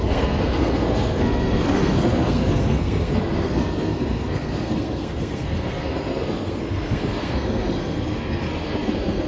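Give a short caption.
Freight cars of a passing Norfolk Southern train, boxcars and covered hoppers, rolling by close at hand: a loud, steady noise of steel wheels on rail that keeps up throughout.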